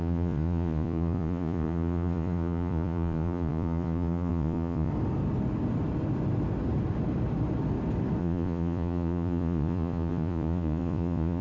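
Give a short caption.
Jet airliner cabin noise during the climb after take-off: a steady, even roar of the turbofan engines and airflow, mostly deep, with a faint steady whine running through it.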